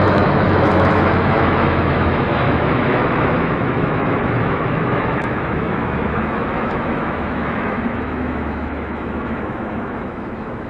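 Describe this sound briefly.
A formation of military jets flying overhead.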